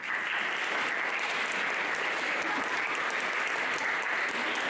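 Audience applauding, breaking out suddenly and holding steady.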